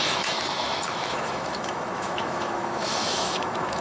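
A man chewing a bite of smoked brisket, with a few soft clicks in the first second and a half.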